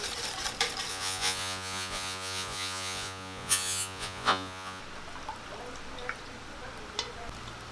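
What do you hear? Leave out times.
Wire balloon whisk beating crepe batter in a stainless steel bowl: quick, rattling clinks of the wires against the metal with the slosh of the batter.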